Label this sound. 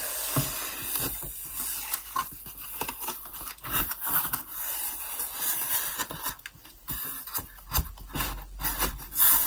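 cardboard box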